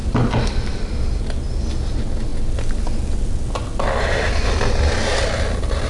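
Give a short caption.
Silver paint pen and metal ruler on a canvas.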